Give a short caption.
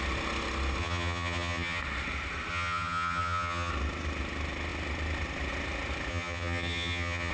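Kart engine at full throttle, heard onboard. Its pitch climbs slowly along the straights and drops each time the throttle is lifted for a corner, several times over.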